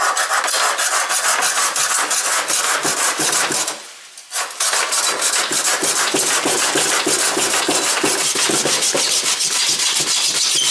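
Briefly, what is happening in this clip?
Fine-toothed handsaw cutting through the tightly bound end of a bundle of tail hair.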